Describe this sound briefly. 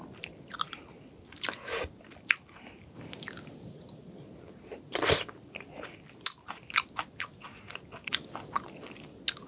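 Close-miked chewing and crunching of chocolate cake: many sharp, irregular crisp clicks from the mouth.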